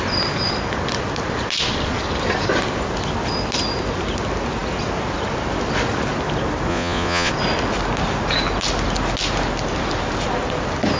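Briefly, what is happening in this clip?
Wood fire in an open fire pit crackling, with sharp, irregular snaps and pops.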